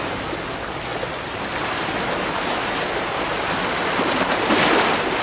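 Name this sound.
water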